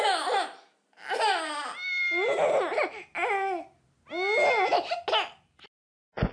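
A baby's voice in four high-pitched vocal bursts with short silences between them. A rapid run of sharp clicks starts just before the end.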